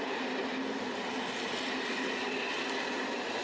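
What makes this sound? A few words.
train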